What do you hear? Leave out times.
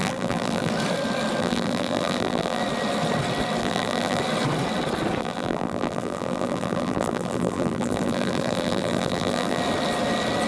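Steady noise of a bicycle being ridden along a paved path: tyres on the pavement and wind on the handlebar-mounted microphone.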